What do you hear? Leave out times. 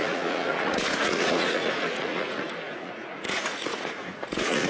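Funke Goldstrobe 20 mm firework battery firing.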